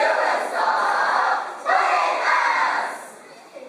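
A school choral speaking team of boys and girls calling out two lines together in unison. The voices drop off about three seconds in.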